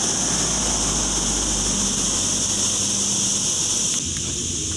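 A chorus of cicadas buzzing as one steady high-pitched hiss, with a faint low rumble underneath. It drops off abruptly about four seconds in.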